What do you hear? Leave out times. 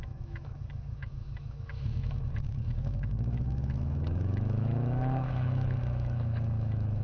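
Car engine and road noise heard inside the cabin through a dashcam's built-in microphone.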